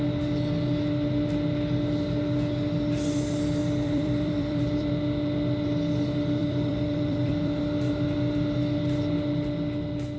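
Wood lathe running at steady speed with a constant motor hum, while a burn wire is pressed into the spinning handle's grooves to scorch lines; a brief higher hiss about two and a half seconds in.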